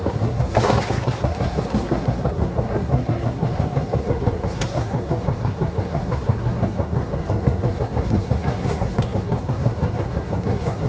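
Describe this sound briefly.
An engine idling with a steady, even throb. A few brief rushing noises break through.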